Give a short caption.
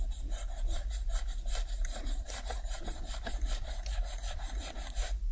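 Alcohol pad scrubbing the plastic keycaps of an HHKB Professional 2 keyboard in quick back-and-forth strokes. The rubbing comes in four spells.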